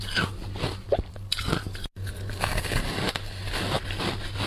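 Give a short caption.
Teeth biting and crunching through a block of shaved ice coated in passion fruit pulp.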